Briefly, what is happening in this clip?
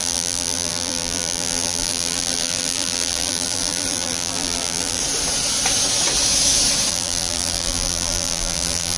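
Gravity-feed paint spray gun hissing steadily as it sprays paint, with a steady low hum underneath.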